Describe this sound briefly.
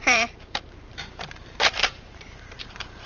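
Nerf Barrel Break IX-2 foam dart blaster being fired and handled: a run of sharp plastic clicks and snaps.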